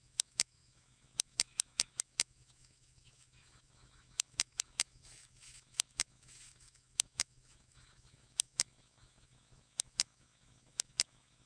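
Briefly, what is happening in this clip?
Computer mouse button clicks, sharp and often in quick pairs, at irregular intervals over a faint steady low hum.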